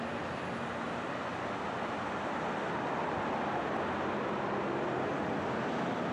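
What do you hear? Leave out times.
Caterpillar excavator's diesel engine running steadily at a construction site.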